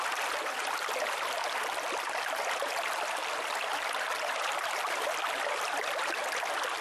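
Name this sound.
noise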